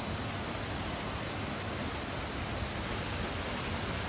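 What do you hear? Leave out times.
Steady rush of falling water from Aira Beck's cascades and the 20-metre Aira Force waterfall, an even noise with no breaks, its tone shifting slightly a few times.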